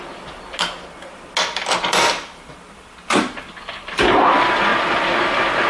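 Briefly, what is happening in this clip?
Sharp metal knocks and clunks from working a manual lathe's levers and tooling.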